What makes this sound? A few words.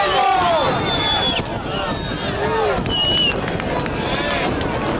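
shouting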